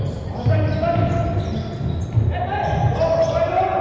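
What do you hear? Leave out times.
Basketball dribbled and bouncing on a wooden court in a large, echoing sports hall, under voices.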